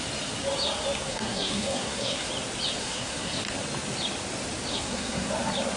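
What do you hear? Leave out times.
Outdoor garden ambience.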